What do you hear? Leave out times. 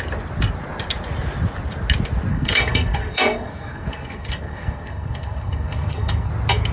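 Hand tools and small steel bolts clicking and clinking against a steel winch mounting bracket as bolts are worked into place.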